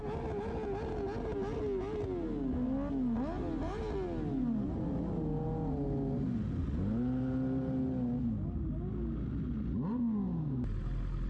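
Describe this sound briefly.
Sport motorcycle engines being revved hard, the pitch climbing and dropping in repeated blips.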